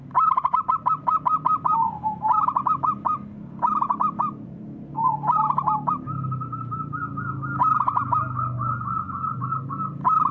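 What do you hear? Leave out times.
Zebra dove (perkutut) cooing.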